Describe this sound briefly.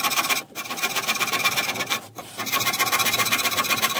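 Hand scraper working the cast-iron toolpost seat of a lathe topslide in quick, continuous strokes, scraping down the high spots to bring the seat into flat contact.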